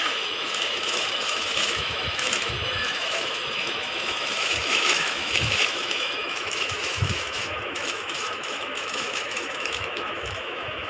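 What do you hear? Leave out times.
Plastic packaging crinkling and rustling as hands open a courier mailer bag and handle the clear plastic wrap around a folded saree, with a few short low knocks.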